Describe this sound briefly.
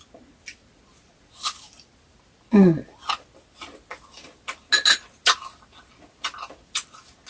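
Close-miked chewing of diced persimmon pieces: a string of small mouth clicks and lip smacks.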